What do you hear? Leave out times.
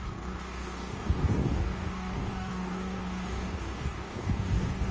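Pressure-washer jet on an extended pole lance blasting moss off roof tiles: a steady hiss of water spray over a machine-like drone.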